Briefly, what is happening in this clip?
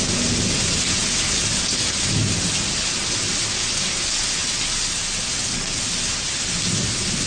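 Steady rain on a thunderstorm field recording from a 1956 vinyl record.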